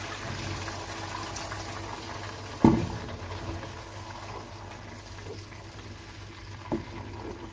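Water poured from a cup into a hot wok of fried onion-and-yogurt masala, hissing and sizzling as it hits the pan, the sizzle slowly dying down as the gravy is stirred with a wooden spatula. Two sharp knocks, a loud one about two and a half seconds in and a lighter one about six and a half seconds in.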